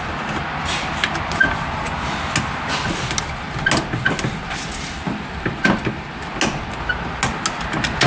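Irregular light metallic clicks and taps of hand work on a Holley carburetor's throttle linkage, fitting its small retaining clips, a few clicks ringing briefly, over a low steady background hum.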